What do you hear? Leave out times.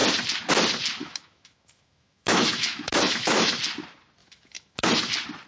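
Semi-automatic rifle fire from several shooters during a prone rapid-fire string.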